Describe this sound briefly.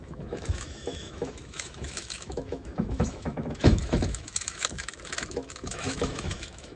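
Plastic sausage packaging crinkling and rustling as it is opened and the sausages are handled, with scattered clicks and a few low knocks as they are laid into the air fryer basket.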